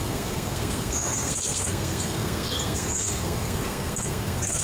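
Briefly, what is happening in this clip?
Small birds chirping: many short high-pitched chirps and calls scattered throughout, some in quick runs, over a steady low background hiss.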